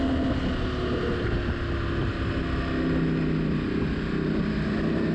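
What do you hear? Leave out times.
KTM 790 Adventure R's parallel-twin engine running while the motorcycle is ridden, its pitch rising and falling slowly several times as the speed changes.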